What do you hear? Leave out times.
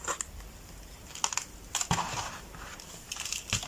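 A knife blade cutting into a bar of soap, with soft scattered crackles and scrapes.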